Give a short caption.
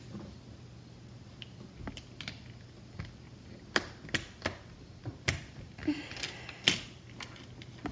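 Plastic Lego bricks clicking and clattering as small pieces are handled and pressed together, an irregular series of small sharp clicks.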